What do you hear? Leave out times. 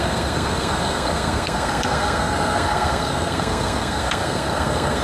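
Bonsai pruning cutters snipping small branches off a Japanese white pine: a handful of separate crisp snips over a steady hiss.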